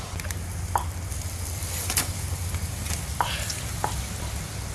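Whole duck grilling on a wire rack over charcoal: scattered light crackles and pops over a steady low rumble.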